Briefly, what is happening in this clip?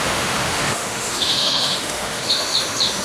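Shallow stream running over stones, a steady rush of water.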